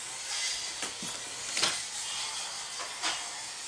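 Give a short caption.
Interior door of a travel trailer being opened: a few sharp clicks and knocks from the knob, latch and door.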